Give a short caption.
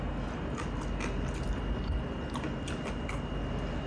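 Close-up chewing of a person eating rice and curry by hand, with many short, sharp mouth clicks scattered throughout.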